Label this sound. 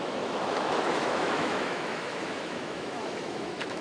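ocean waves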